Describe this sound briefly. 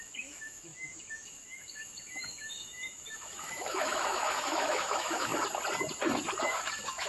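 Riverside ambience: a steady high drone of insects with scattered bird chirps.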